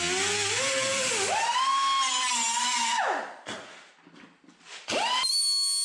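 Air-powered cut-off wheel cutting through the sheet-metal tail light panel of a 1965 Mustang, its whine dipping and recovering in pitch as it bites into the steel. About three seconds in it is released and winds down. After a short pause it is triggered again about four and a half seconds in and runs free at a steady, higher whine.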